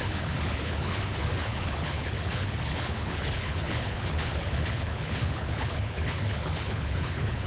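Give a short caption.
Coal hopper cars of a freight train rolling past: a steady low rumble of steel wheels on rail, with faint wheel clicks.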